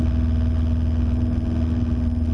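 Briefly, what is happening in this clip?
Cessna 172's piston engine and propeller droning steadily at full throttle in the initial climb after takeoff, heard from inside the cabin.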